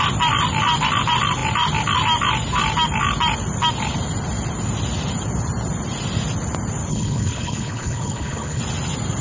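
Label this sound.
tree frog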